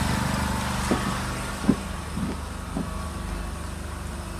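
A small engine running steadily with a low hum that eases off slightly, with a few short knocks about one to three seconds in.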